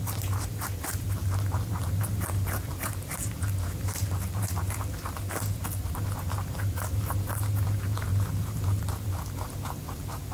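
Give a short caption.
Rabbits chewing a raw carrot: a quick, continuous run of small crisp crunches and nibbles over a steady low hum.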